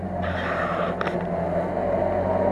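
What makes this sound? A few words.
car engine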